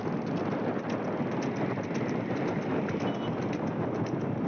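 Water buffalo bull's hooves clip-clopping on asphalt at a trot as it pulls a wooden cart, over a steady rumble of road noise.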